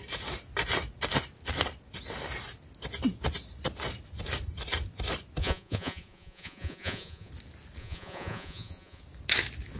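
A metal digging spade chopping and scraping into dry, crumbly soil, about two strokes a second. The strokes thin out in the second half, and there is one louder strike near the end.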